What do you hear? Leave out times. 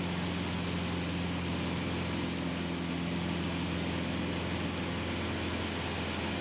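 Cessna 150's four-cylinder Continental O-200 engine and propeller droning steadily, heard from inside the cabin, with small shifts in pitch now and then.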